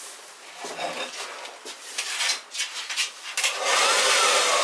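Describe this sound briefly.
A few knocks.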